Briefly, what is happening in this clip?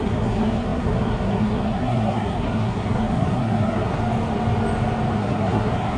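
Kawasaki Heavy Industries C151 train's GTO-VVVF inverter and traction motors whining as the train accelerates. Several tones climb slowly in pitch throughout, over a steady low hum and the rumble of the wheels, heard from inside the carriage.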